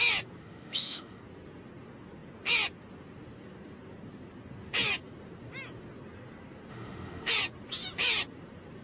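About eight short, harsh animal calls, spaced out at first and then three in quick succession near the end, over a steady background hiss.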